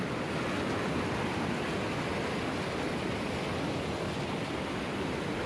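Rushing white water of a river cascade pouring over rocks, a loud, steady rush with no let-up.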